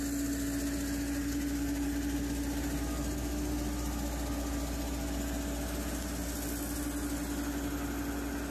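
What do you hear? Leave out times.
Diesel engine of a telehandler running steadily.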